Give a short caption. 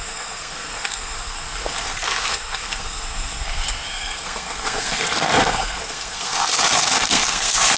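Banana leaves and dry leaf sheaths rustling and crinkling as banana suckers are handled and laid down on loose dirt.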